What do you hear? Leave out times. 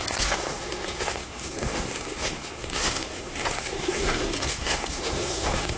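Footsteps of a hiker and a leashed dog walking along a dirt forest trail covered with leaf litter: an irregular, continuous run of steps with sharp clicks and crackles through it.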